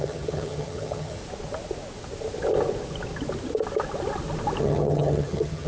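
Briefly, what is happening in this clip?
Muffled underwater sound picked up through an action camera's waterproof housing in shallow water: low water movement and gurgling with scattered clicks and a few sharper knocks.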